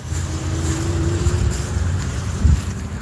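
Road traffic going by, with one vehicle's engine note rising slowly as it pulls away, over a low wind rumble on the microphone.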